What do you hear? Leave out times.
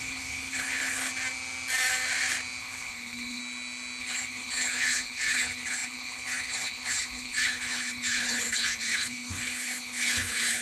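Electric power tool motor running at a steady pitch while abrading a rusted metal part, with scraping and ticking contact noise over the motor tone.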